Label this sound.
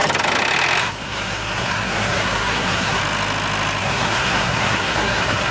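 diesel generator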